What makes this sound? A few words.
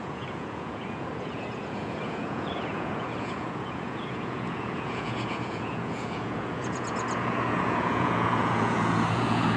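vehicle engine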